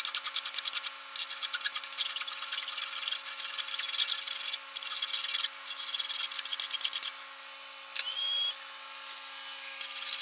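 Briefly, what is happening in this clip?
Cast aluminum being hand-filed with a coarse half-moon file for soft metals, knocking down excess weld buildup: repeated rasping strokes.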